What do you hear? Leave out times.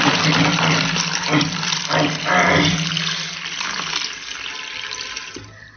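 Tap water running and splashing into a plastic bowl in a sink as a hand rubs an apple in the water.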